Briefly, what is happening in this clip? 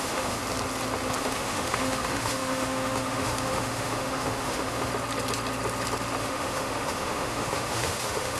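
John Deere 650K crawler dozer's diesel engine running steadily as the blade pushes into a pile of brush and fallen trees, with branches cracking now and then.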